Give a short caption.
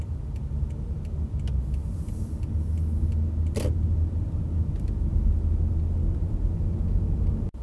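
Steady low road and engine rumble of a car driving, heard from inside the cabin, with a few faint clicks and one sharp click.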